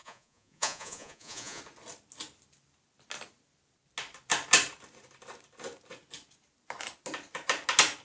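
Torx screwdriver turning out the screws that hold the feet of an iFi Retro Stereo 50 amplifier: irregular small metal clicks and scrapes in three short bursts, with pauses between.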